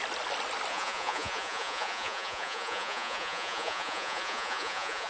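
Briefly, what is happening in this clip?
Steady rushing, splashing water of pool deck jets arcing into the pool.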